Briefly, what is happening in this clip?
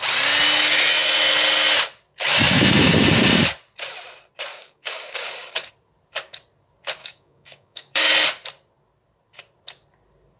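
Makita cordless impact driver running unloaded in repeated trigger pulls, each start a rising whine.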